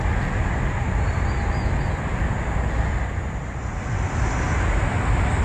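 Outdoor ambience with a steady low rumble, and a faint bird chirp about a second in.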